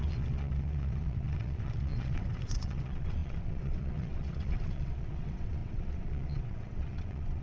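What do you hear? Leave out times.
Car driving slowly in town traffic, heard from inside the cabin: a steady low engine and road rumble with a few short clicks.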